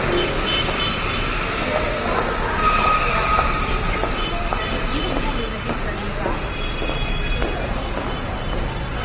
Yangpu District, Shanghai - soundwalk
From the building to the subway station, Went underground platforms, Binaural recording, Zoom H6+ Soundman OKM II
Shanghai, China, 21 November 2013